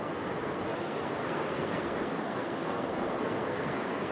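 Ocean surf breaking and washing up a sandy beach: a steady, unbroken rushing.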